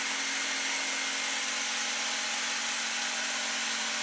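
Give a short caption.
Electric jigsaw running steadily as it cuts an opening through thick wooden log-siding boards.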